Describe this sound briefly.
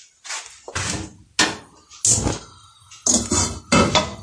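Stainless steel pot being shifted on the gas stove's metal grate: a series of irregular metal clunks and knocks, some with a short ring.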